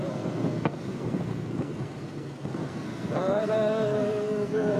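Wind and traffic noise from a ride on a moving vehicle. About three seconds in, a singing voice slides up into a long held note with vibrato, carrying on over the road noise.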